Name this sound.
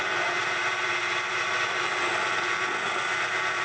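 metal lathe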